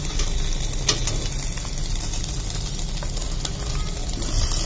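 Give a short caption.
Banana-leaf-wrapped fish parcels (pepes) sizzling steadily on a hot stovetop grill rack as the moisture in the leaves cooks off, with a few sharp clicks of metal tongs against the rack.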